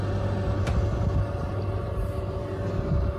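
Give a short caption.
Electric oven running with a steady hum while its door is eased open.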